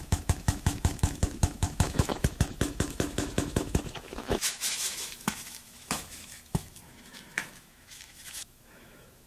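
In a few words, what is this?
spice grinder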